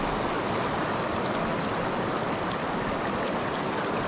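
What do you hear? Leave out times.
A fast, clear creek rushing steadily over rocks and around boulders.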